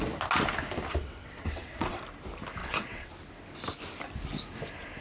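A dog nosing and pawing a GoGo Hamster toy in its plastic run-around ball: irregular knocks and scuffs, with a few short high squeaks, the loudest about four seconds in.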